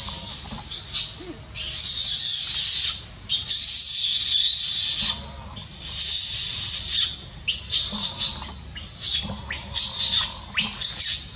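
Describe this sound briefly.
Young macaque crying loudly.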